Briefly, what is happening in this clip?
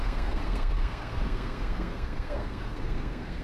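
Vehicle engines running: a pickup truck.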